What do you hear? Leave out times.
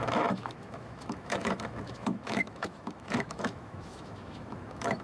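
Hand rivet gun being squeezed stroke by stroke, pulling an aluminum Olympic blind rivet set in aluminum sheet: a series of sharp metal clicks and clacks.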